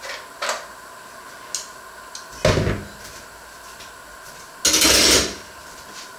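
Kitchen handling noises: a few light clicks, then a sharp knock about two seconds in as an electric hand mixer is set down on a wooden counter. A little after four seconds in comes a louder, half-second clatter.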